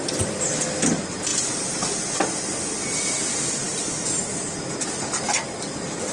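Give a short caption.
Steady hiss and hum of running garment-finishing machinery, with scattered short clicks and knocks of metal parts and hangers.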